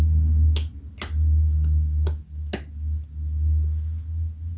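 Small sharp metallic clicks, four of them, from a watchmaker's screwdriver working the screws of a 1950s Bucherer watch movement to make it sit more firmly in its case, over a low rumble of hands handling the watch.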